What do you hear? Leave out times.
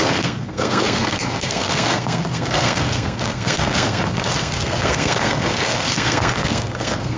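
Thin nylon fabric of a packable backpack rustling and crinkling as it is handled and folded, with a zipper being worked.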